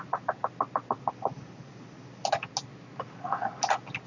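Computer mouse being worked: a quick, even run of about a dozen soft ticks in the first second and a half, then a few sharper clicks around two and a half seconds in and again near the end.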